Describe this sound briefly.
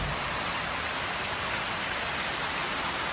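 Heavy rain and fast-flowing floodwater rushing down a street in a flash flood: a steady, even rushing hiss.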